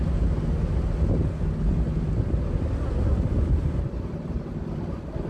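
A tour boat's engine running steadily while underway, a low hum, with wind buffeting the microphone; it eases a little about four seconds in.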